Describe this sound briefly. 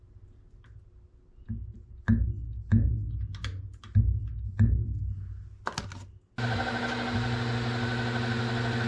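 Several sharp knocks and clicks.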